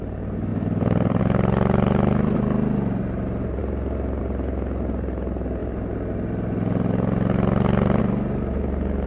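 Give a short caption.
Honda Africa Twin 1100's parallel-twin engine runs steadily at low revs.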